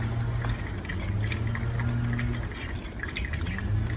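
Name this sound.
faucet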